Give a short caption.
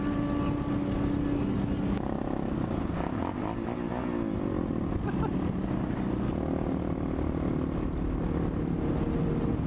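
Suzuki DR650's single-cylinder engine running at highway cruising speed, with heavy wind noise on the microphone.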